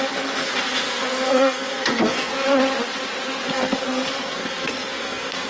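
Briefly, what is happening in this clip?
Honeybees buzzing over an open hive, with several louder passes as single bees fly close by, their hum rising and falling. A few sharp clicks come from the hive tool on the wooden frames.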